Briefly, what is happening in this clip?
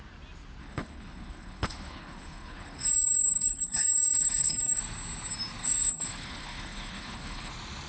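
Ikarus 127V city bus at a stop, its diesel engine running steadily.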